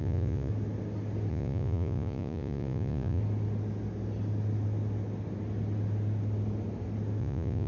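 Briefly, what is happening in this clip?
Cabin noise of a Harbin Y-12E twin-turboprop on descent.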